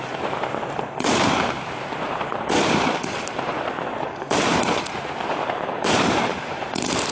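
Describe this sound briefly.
A 25-shot fireworks cake firing shot after shot, gold palm shells bursting with coloured stars.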